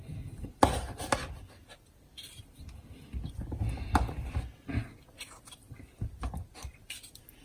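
Kitchen knife scraping and tapping on a cutting board while black olives are cut: faint irregular light taps and scrapes, with a couple of louder knocks.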